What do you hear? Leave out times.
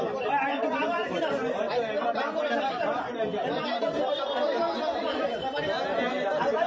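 Crowd chatter: many men talking over each other in a packed room, a steady babble of overlapping voices with no single voice standing out.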